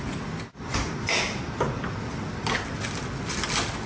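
Disposable cups and their plastic packaging being handled: a sharp click about a second in, then a few short crinkles and clicks as cups are pulled apart from a stack.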